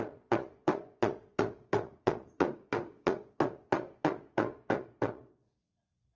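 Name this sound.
wood on metal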